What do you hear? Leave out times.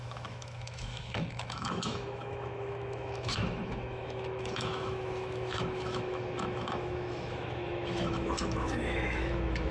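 Metal clicks and taps of channel-lock pliers working on a black iron pipe elbow on a lawn mower's oil drain, in irregular runs of sharp clicks.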